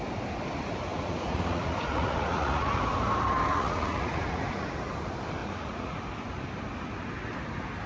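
Muddy floodwater rushing and churning through a rain-swollen creek after heavy rain: a steady noise of water that grows louder toward the middle and eases off again.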